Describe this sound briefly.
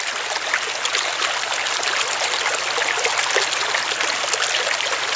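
Water pouring from a pipe into a concrete irrigation basin.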